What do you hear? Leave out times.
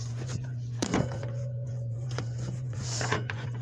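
Handling knocks, clicks and rustles from a phone camera being moved about.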